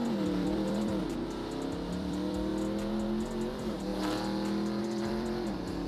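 Twin-turbocharged SRT 392's 6.4-litre HEMI V8 pulling hard under acceleration, its note climbing in pitch and dropping sharply at each upshift, three times.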